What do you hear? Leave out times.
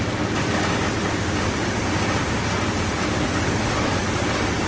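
Machinery in a riverboat's engine room, a loud steady low hum.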